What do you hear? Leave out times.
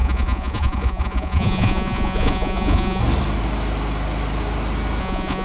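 Band sawmill running with a steady mechanical drone.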